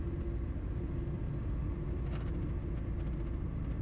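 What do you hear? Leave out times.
A 1.5-litre 68 hp Lada car driving hard near its top speed: a steady, loud drone of engine and road noise.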